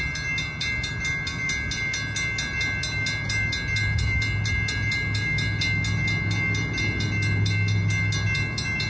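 Railroad grade-crossing bell ringing rapidly and evenly, about four strikes a second, while the crossing gates come down. Under it a low rumble grows louder from about four seconds in.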